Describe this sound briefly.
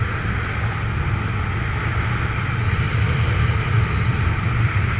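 Steady rush of airflow over the microphone during a paraglider flight, a low buffeting noise that rises and falls a little without stopping.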